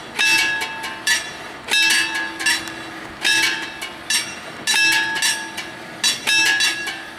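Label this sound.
crossing bell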